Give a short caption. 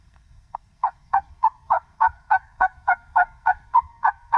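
Hen-turkey yelps blown on a wingbone call, close by and loud. A few single yelps come first.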